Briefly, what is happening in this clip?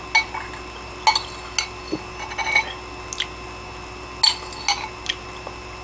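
Metal spoon clinking against a ceramic bowl of ramen: about a dozen short, irregular clinks as it scoops broth and noodles.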